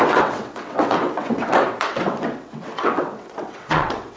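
Footsteps and a door being opened and shut as someone leaves the room: a series of soft knocks and thumps, the loudest right at the start.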